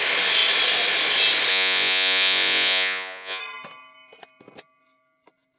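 A Bosch sliding miter saw spins up and cuts through a pine board at a steep angle of about 52 degrees for about three seconds, then winds down. It is followed by a few light knocks and clicks as the blade coasts and the cut piece settles.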